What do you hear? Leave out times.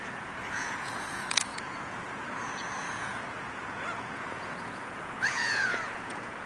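Mallard ducks quacking.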